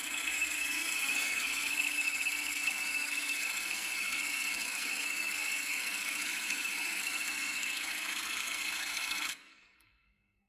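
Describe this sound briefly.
Battery-powered hydraulic crimping tool's electric motor and pump running steadily with a high whine as the ram advances and the pressure builds.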